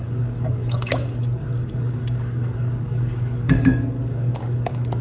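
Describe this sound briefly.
Wet kitchen handling sounds.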